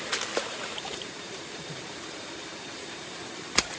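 Steady rush of running water in a shallow stream, with a few small clicks about half a second in and one sharp knock near the end.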